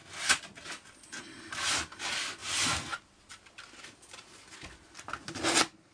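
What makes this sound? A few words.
sandpaper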